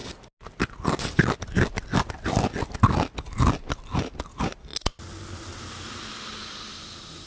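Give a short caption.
Close-miked chewing of crunchy snacks.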